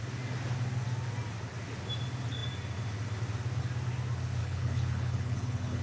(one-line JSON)
{"title": "Haines Wharf Park, Edmonds, WA - Train #4: Haines Wharf", "date": "2019-07-23 08:23:00", "description": "Halfway between the Edmonds train depot and Picnic Point, we stop at tiny Haines Wharf Park, which is the only public access to the railroad tracks in the high-priced real estate along the waterfront -- albeit fenced-off, long-abandoned, and posted \"No Trespassing.\" We wait until a northbound freight rumbles past with nary a wave. The whole time I was waiting an unmarked security guard waited in his idling car behind me.", "latitude": "47.85", "longitude": "-122.34", "altitude": "9", "timezone": "America/Los_Angeles"}